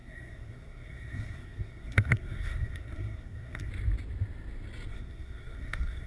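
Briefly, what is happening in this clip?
Skis sliding over snow, a hiss that swells and fades with each turn, with a low rumble under it and a couple of sharp knocks.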